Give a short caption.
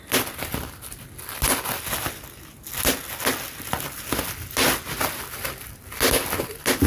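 Bubble wrap being popped by hand, one bubble at a time.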